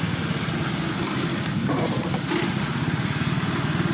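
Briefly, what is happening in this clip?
A motor engine running steadily in the background as a low rumble.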